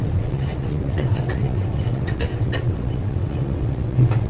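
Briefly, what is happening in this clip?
Light, irregular clicks and taps from a plastic icing scraper and cake turntable as whipped-cream icing is smoothed around the cake, over a steady low hum.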